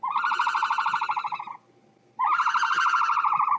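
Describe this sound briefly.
Animal calls in three runs, with abrupt cuts between them.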